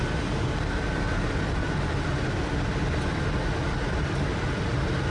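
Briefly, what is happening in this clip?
Steady rushing flight-deck noise inside a Boeing 747-400 cockpit on approach, with a faint steady tone above it.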